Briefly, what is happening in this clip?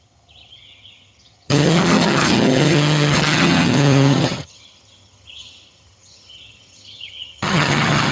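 Rally car engines revving hard and shifting up and down as the cars run a gravel stage, heard in four separate passes that cut in and out sharply. Between the passes it is quiet, with birds chirping faintly.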